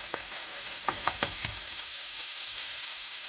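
Toasted sesame seeds pouring into a plastic blender jar: a steady hiss of small seeds pattering onto the jar and the liquid in it, with a few light clicks between a half and one and a half seconds in.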